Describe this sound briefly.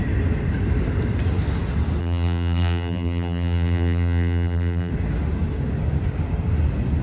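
CSX freight train rolling past with a steady, loud low rumble of cars on the rails.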